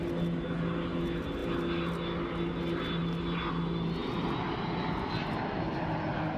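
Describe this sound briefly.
Boeing 727's three Pratt & Whitney JT8D turbofans in a low flypast: a steady engine hum and high whine.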